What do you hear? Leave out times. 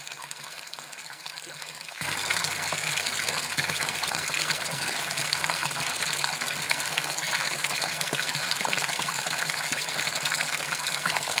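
A stream of water falling into a pool, splashing steadily.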